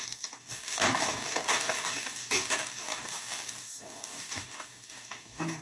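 Plastic packaging crinkling and rustling as it is handled, in irregular crackles, sharpest about a second and one and a half seconds in.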